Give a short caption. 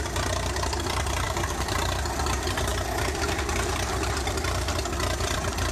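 1937 Allis-Chalmers WC tractor's four-cylinder engine running steadily under load, driving a flat belt to a 1918 Letz burr grinder that is cracking corn.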